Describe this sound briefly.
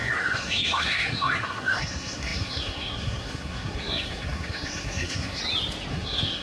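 Forest birds chirping and calling, many short whistled calls overlapping.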